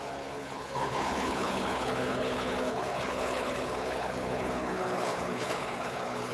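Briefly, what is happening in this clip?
Electric walk-behind floor tile stripper with a flat blade running under load, a loud steady motor drone with scraping as it lifts vinyl floor tiles.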